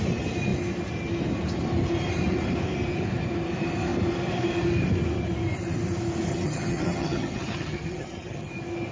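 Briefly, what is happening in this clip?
Norfolk Southern intermodal freight train's cars of containers and truck trailers rolling past close by, steel wheels rumbling and clattering on the rails. A steady squealing tone from the wheels runs on through the passage.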